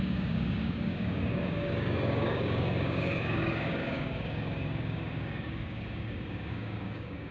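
A motor vehicle's engine passing on the road, growing louder to about three and a half seconds in and then fading away.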